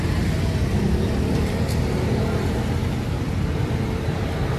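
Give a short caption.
Street ambience of motor scooters and motorbikes riding past, with indistinct voices of people around.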